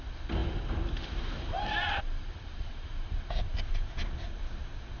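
A diver hitting the water about half a second in, a short splash with a brief shout from teammates over its end. Then a few sharp claps or clicks.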